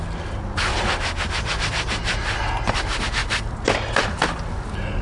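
Rustling and scraping with many small clicks, then three sharp knocks a little before the end.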